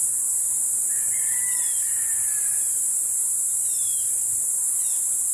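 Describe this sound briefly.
Forest ambience: a steady, high-pitched chorus of insects.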